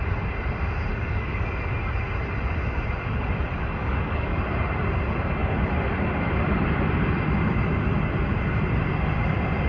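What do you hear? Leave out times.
Boeing C-17 Globemaster III's four turbofan engines on landing approach: a steady jet rumble with a high, even whine, growing gradually louder as the aircraft comes closer.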